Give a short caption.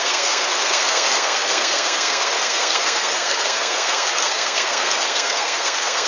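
Steady rain falling: an even, unbroken hiss of many fine drops, mostly high in pitch with little low rumble.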